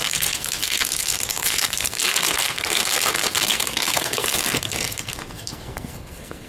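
Foil wrapper of a Yu-Gi-Oh! booster pack crinkling as it is torn open and handled. The crackling dies away about four and a half seconds in.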